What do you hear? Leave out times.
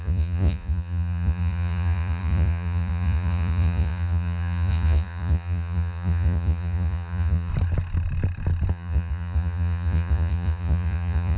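Mountain bike rattling and clattering over a rough dirt trail on a fast descent, with many sharp knocks from the bumps over a constant low rumble of wind on the camera microphone.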